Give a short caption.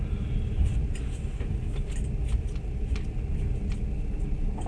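A passenger train running along the track, heard from inside the carriage: a steady low rumble with scattered clicks and knocks.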